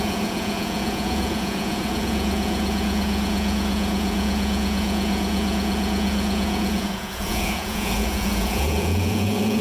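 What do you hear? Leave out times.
Ford 302 small-block V8 with 351 Windsor heads idling steadily.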